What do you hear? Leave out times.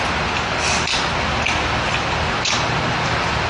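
Eating sounds close to the microphone.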